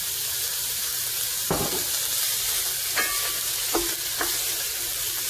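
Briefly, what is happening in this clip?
Chopped onion and celery sizzling gently in oil in a stainless steel pan while a wooden spoon stirs them, clacking and scraping against the pan several times.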